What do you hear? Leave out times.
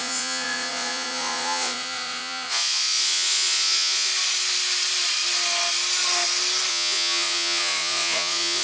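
Band saw running and cutting a curved line through a wide wooden board: a steady hum with the rasp of the blade in the wood.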